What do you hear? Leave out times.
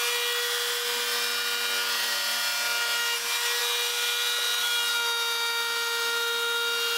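Handheld trim router starting up and running at a steady high whine as it routes letters into an oak block.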